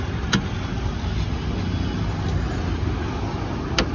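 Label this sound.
traffic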